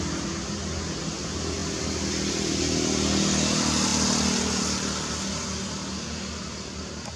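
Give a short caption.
Road traffic passing: vehicle engines swelling and fading one after another.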